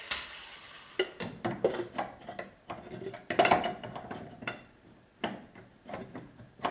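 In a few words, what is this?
angle grinder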